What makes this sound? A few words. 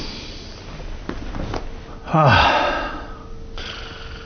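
sigh and snoring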